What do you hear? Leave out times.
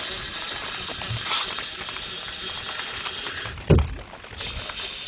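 Steady hiss of rain with the fine clicking of a fishing reel ratcheting as a big striped bass is fought.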